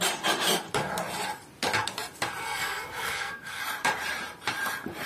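Ceramic soup bowls set down on a metal tray and metal spoons scraping and clinking against them: a series of sharp clicks and scrapes, the sharpest about four seconds in.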